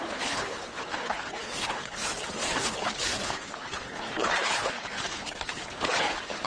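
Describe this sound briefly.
Water splashing and churning in a stone fountain basin as a man is dunked and struggles in it.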